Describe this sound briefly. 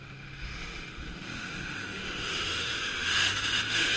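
Two-stroke 65cc motocross bike engine being ridden hard, revving up and falling back over and over as the throttle opens and closes and the gears change, with other small dirt bikes running nearby.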